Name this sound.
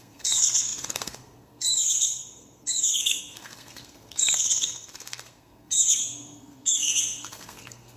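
cowbird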